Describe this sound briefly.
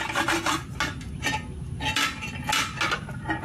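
Metal face plate and straightedge being handled and marked out on a workbench: a run of scrapes and metallic clinks, with several sharp knocks.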